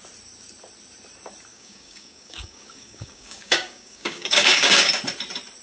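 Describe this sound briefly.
Scattered small knocks and scuffs from a baby monkey clambering about.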